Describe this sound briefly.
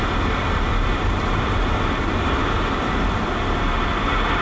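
CB radio receiver hiss and static over the steady road and engine rumble of a moving car, with a weak voice from a distant station faint under the noise.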